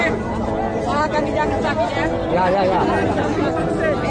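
Several people talking over one another at once: loud, overlapping chatter with no single clear voice.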